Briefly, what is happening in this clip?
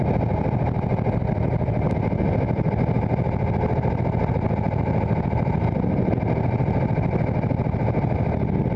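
Go-kart engine idling steadily.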